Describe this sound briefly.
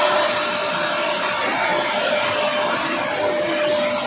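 Electric stick vacuum cleaner running as its nozzle is drawn over artificial grass, a steady motor whine under a rush of air.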